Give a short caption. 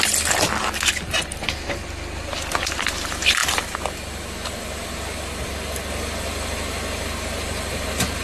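Things crunching and cracking under a car tyre in several bursts, over the steady low hum of the car's engine.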